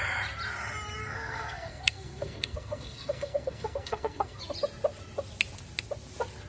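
Aseel rooster crowing once for about two seconds, the call falling at its end, then clucking in a quick run of short notes, about four or five a second. A few sharp clicks sound among them.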